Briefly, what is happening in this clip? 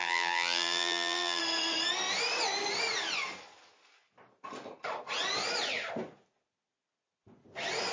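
A Skil half-inch drill with a long bit boring through wooden wall studs.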